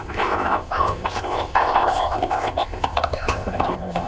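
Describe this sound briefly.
Chickens clucking.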